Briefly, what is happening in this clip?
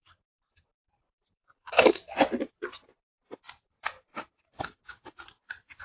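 Close-up crunching and chewing of a crisp fuchka (panipuri) shell filled with potato and tamarind water.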